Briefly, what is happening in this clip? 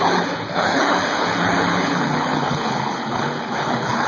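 Monster truck engines revving up and down repeatedly as the trucks drive on the dirt.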